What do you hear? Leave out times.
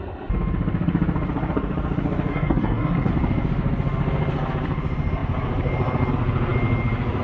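Helicopter rotor beating in a fast, even chop overhead.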